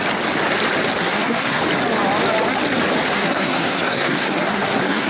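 Feet wading through ankle-deep floodwater, a steady sloshing and splashing, with faint voices in the background.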